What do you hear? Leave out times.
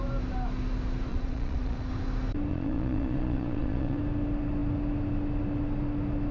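Ashok Leyland sleeper bus's diesel engine and road noise heard from inside the driver's cabin on the move: a steady drone with a held engine note.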